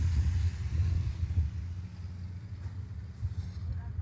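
A large engine running steadily with a low rumble, easing somewhat in level after about a second and a half.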